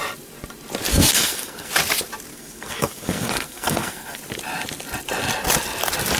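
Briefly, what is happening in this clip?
Footsteps crunching in snow with rustling, shuffling about on the spot.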